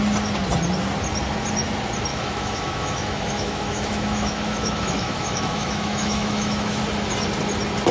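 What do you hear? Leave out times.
Mercedes Econic refuse truck running at the kerb with its Faun Variopress compaction body working, giving a steady hum with knocks and clanks as the press draws in and crushes a mattress.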